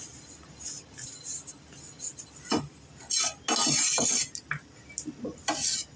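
Steel spoon stirring in a stainless steel pot of thin, watery curdled milk with cornflour, clinking and scraping against the pot at irregular moments, with a longer scrape about three and a half seconds in.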